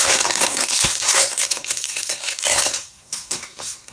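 Foil wrapper of a Pokémon TCG Shining Fates booster pack crinkling and tearing as it is opened, a dense crackle for about three seconds, then a few faint rustles before it goes quiet.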